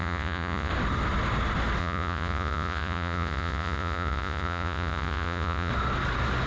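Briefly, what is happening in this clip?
Motorcycle engine running steadily while riding, with a continuous rush of road and wind noise.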